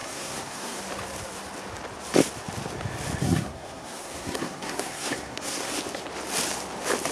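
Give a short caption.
Footsteps through heather and long grass.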